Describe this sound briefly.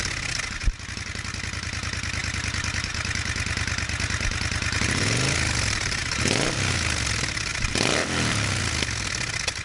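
Triumph Thruxton 1200 parallel-twin engine running through a TEC Dueller 2-2 big-bore exhaust with the 6-hole quiet baffles fitted. It idles and is revved in short throttle blips, several times, each rising and falling back to idle.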